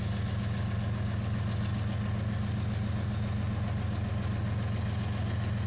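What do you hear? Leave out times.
GE diesel-electric freight locomotives idling, a steady low engine drone with no change in pace.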